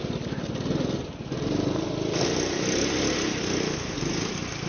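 Small gas go-kart engine in a Power Wheels Mustang running hard under throttle. The revs dip briefly about one and a half seconds in, then pick up again.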